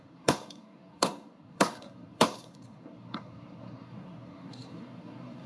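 Hammer blows smashing a Nokia flip phone on a concrete floor: five hard, sharp strikes about two a second, then one lighter knock about a second after the last.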